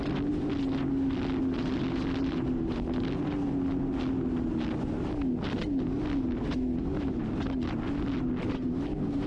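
Sea-Doo GTX 230 personal watercraft's three-cylinder Rotax 1630 ACE engine running at cruising speed. Its pitch holds steady, then rises and falls about once a second through the second half. Heavy wind buffets the microphone.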